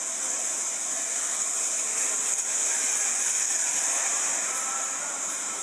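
Steady, high-pitched hiss of background noise with no speech.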